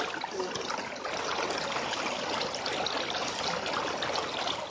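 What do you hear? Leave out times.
Shallow rocky river running over stones, a steady noise of flowing water.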